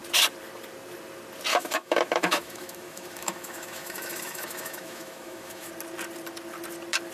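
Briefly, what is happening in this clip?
Rusty cast-iron drill press vise being taken apart by hand: sharp metal knocks and clinks from a punch on the jaw pin, the lead screw and a wrench on a nut, between stretches of steady mechanical whirring.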